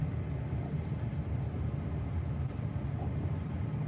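Steady low rumble of a car driving along, engine and road noise heard from inside the cabin.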